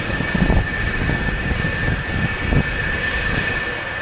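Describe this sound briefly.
F-4EJ Kai Phantom IIs' J79 turbojet engines running as the jets taxi: a steady high whine over a low rumble.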